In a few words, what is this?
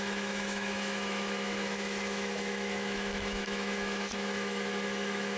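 hard disk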